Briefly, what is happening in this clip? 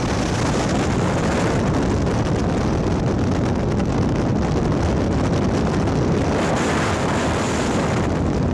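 Wind rushing over the microphone and road noise from a vehicle moving at highway speed. The noise is steady and swells to a brighter rush a few times.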